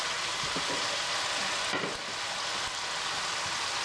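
Sweet potato wedges frying in oil and caramelizing brown sugar in a stainless steel pan, a steady sizzle, with a single sharp tap of a utensil against the pan about two seconds in.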